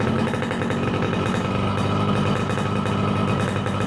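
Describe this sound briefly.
Cold two-stroke Yamaha motorcycle engine revved repeatedly on the stand: its pitch rises and falls with each twist of the throttle, between spells at idle, and several sharp cracks come among the revs.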